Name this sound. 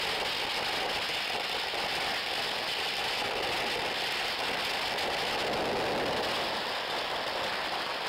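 firecrackers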